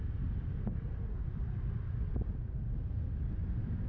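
Wind buffeting the microphone while riding a motorcycle, a steady low rumble with the bike's running sound underneath.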